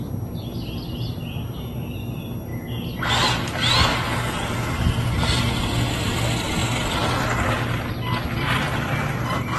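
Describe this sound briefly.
Small electric RC trucks driving in over gravelly asphalt.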